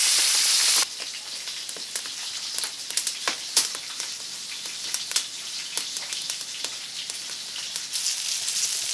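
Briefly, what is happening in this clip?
Pork chops and vegetables sizzling in a hot plough-disc pan, a dense frying hiss.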